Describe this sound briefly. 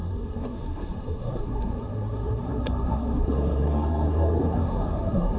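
Car engine and road rumble heard inside the cabin.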